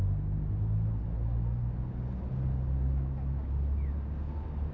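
Steady low rumble of city street traffic at a road junction, with faint distant sounds from the street above it.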